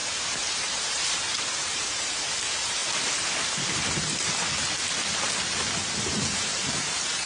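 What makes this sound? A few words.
thunderstorm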